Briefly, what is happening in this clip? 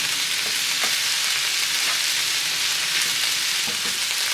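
Broccoli florets sizzling in a frying pan, a steady hiss that slowly dies down. Now and then a wooden spatula knocks lightly against the pan as it turns the broccoli.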